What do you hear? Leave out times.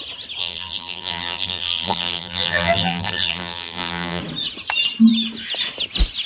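A crate full of baby chicks peeping.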